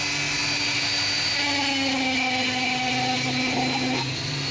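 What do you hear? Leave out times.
Electric key-cutting machine running and cutting metal, its motor pitch sagging and wavering under load.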